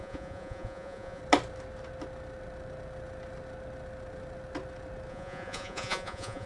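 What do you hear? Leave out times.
Scattered clicks and small metal taps as a screwdriver works a mounting screw on a laser edge-finder case in small turns.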